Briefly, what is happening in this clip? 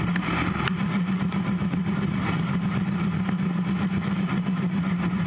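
Steady wind rush and tyre noise on a bicycle-mounted camera riding a paved trail at about 17 mph, with a steady low hum underneath.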